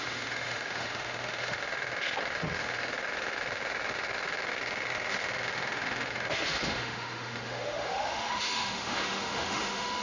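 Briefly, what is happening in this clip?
Polyester shirts rustling and swishing as they are lifted and turned over in a pile.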